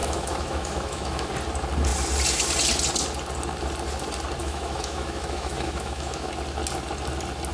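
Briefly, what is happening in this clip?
Oat-coated potato croquettes deep-frying in a pot of hot oil: a steady sizzle with scattered pops and crackles.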